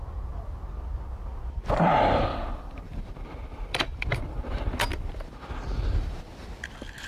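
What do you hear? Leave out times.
A .177 Weihrauch HW97KT spring-piston underlever air rifle being shot and handled.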